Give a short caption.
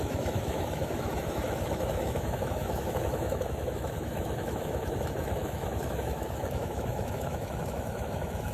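Small engine driving a water pump, running steadily while it pumps a fish pond dry.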